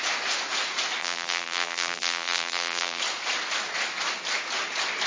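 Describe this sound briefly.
A large indoor audience applauding.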